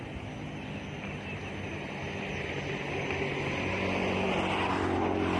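A motor vehicle's engine passing close by, its low hum growing steadily louder and loudest near the end.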